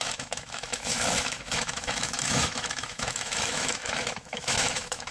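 Paper shipping packaging being handled and torn open: irregular crinkling and rustling, with a few louder ripping bursts.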